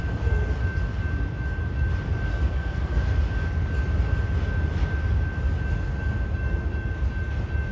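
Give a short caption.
Freight train of autorack cars rolling steadily past at close range: a deep continuous rumble with faint clicks of wheels over rail joints. A steady high-pitched tone runs throughout.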